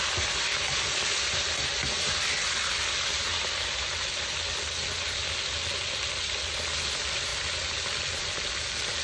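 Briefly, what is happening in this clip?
Raw beef chunks sizzling and frying in very hot oil in a cast-iron kazan: a steady, loud hiss.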